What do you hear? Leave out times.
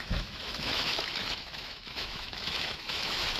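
Dry sugarcane litter rustling and crackling in uneven spurts.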